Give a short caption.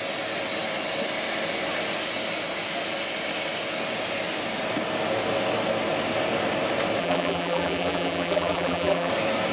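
Twin Otter seaplane's turboprop engine and propeller running steadily, heard from inside the cabin, with a steady high turbine whine over the propeller noise.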